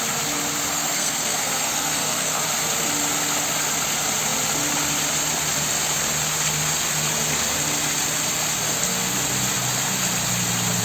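Steady rain hiss on a city street with vehicle engines running, a low engine sound growing louder near the end.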